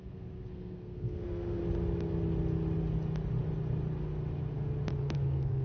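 Inside the cabin of a Mk2 Ford Focus RS, its 2.5-litre turbocharged five-cylinder engine drones steadily as the car slows from about 110 mph, with road and wind noise underneath. The drone sinks a little in pitch. The sound cuts out for an instant near the end.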